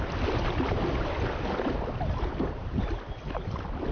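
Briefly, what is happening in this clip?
Water splashing and rushing around a kayak under way, with irregular paddle splashes and wind buffeting the microphone.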